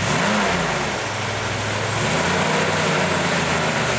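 Jeep CJ7's engine revving under load as it climbs a rock ledge off-road, the revs rising about half a second in, dropping back, then climbing again and holding higher for the second half.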